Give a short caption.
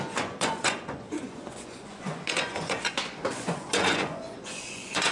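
Bakery kitchen work.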